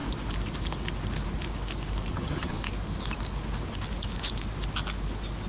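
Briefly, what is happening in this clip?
A ferret licking and chewing cream and Christmas pudding from a bowl: faint, irregular small clicks of its mouth at the food.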